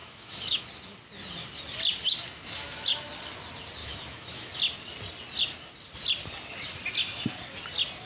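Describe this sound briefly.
A small bird chirping over and over.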